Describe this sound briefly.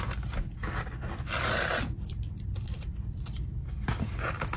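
Packaging being handled and torn open by hand.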